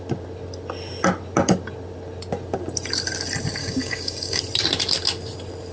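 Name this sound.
carbonated water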